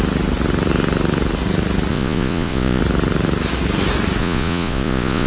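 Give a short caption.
Domestic cat purring steadily while its cheek is scratched, a sign it is content.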